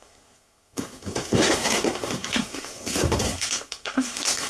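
Gift wrapping paper crinkling and rustling as a wrapped present is handled and opened, starting about a second in after a near-silent moment.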